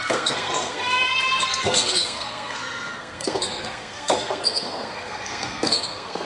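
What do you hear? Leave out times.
Soft tennis rally: the rubber ball is struck by rackets and bounces on the wooden gym floor in a string of sharp knocks, mixed with short shouts from the players.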